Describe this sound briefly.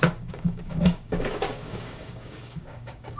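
Cardboard card boxes handled on a desk: a few light knocks and a brief rustle.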